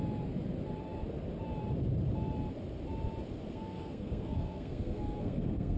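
Paragliding variometer beeping: about eight short, evenly spaced beeps a little under a second apart, their pitch rising slightly and then dropping near the end. The beeping is the vario signalling that the glider is climbing in lift. Wind rumbles over the microphone underneath and swells louder near the end.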